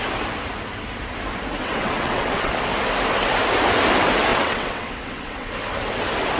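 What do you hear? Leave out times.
Ocean surf.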